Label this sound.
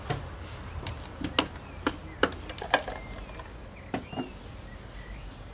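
tableware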